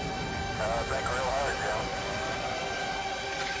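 A person's wavering voice briefly about a second in, over steady background noise with a few held tones.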